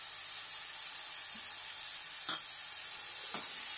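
Tomato and onion masala frying in ghee in a steel kadhai, a steady sizzle as paneer cubes are added and stirred in. The steel ladle clicks against the pan twice in the second half.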